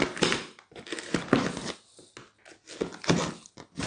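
A knife slitting packing tape along the top of a cardboard box: a run of short, irregular scraping and tearing strokes as the blade cuts through tape and cardboard.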